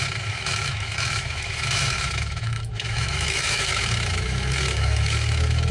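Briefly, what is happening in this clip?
Toy RC car's small DC motor driving its plastic gearbox.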